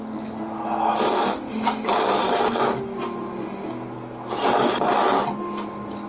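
A person slurping ramen noodles from chopsticks in three loud, rasping bursts, about one, two, and four and a half seconds in.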